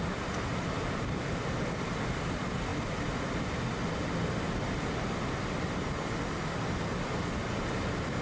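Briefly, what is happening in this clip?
Steady road and wind rumble of a car driving along, heard from inside the car.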